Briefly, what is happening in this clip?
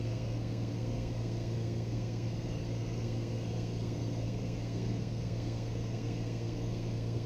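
Single-engine Piper light aircraft's engine and propeller droning steadily in flight, heard inside the cockpit: one unchanging deep tone with its overtones and an even rush of noise.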